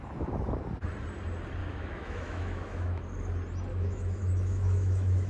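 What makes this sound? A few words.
vehicle engine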